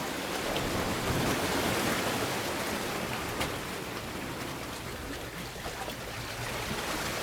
Au bout de l'île. Marée montante. Des vagues et des rochers.
At the end of the island. Rising tide. Waves, rocks.
April 2019.